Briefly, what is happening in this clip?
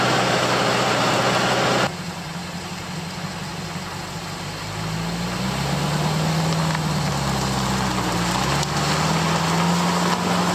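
Engine and drivetrain of a 1969 International Harvester Loadstar 1700 4x4 truck, heard from under the chassis as it rolls over dry leaves, with a steady low engine hum.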